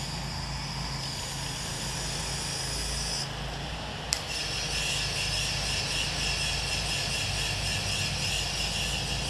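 Soft-wash rig's motor running steadily, with the hiss of low-pressure spray from a wand aimed up under the gutter. The hiss briefly drops out a little before halfway and comes back with a sharp click.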